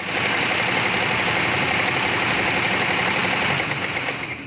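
ZSK commercial embroidery machine stitching at speed, a rapid, steady needle clatter with a hiss on top. It grows quieter near the end.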